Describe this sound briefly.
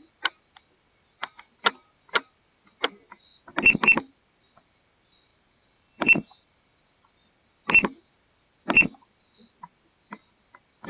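A string of sharp, separate clicks, some in quick pairs, over a faint steady high chirring of insects.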